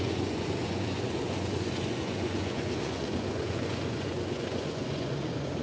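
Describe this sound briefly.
BNSF freight train's diesel locomotives working upgrade past at close range: engine drone with the rumble of wheels on rail.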